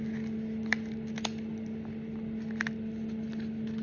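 Paper being handled and unfolded by hand: a small folded paper box opened, with a few short, sharp crackles and taps over a steady low hum.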